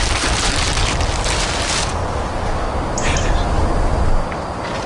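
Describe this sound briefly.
Wind rumbling on the microphone.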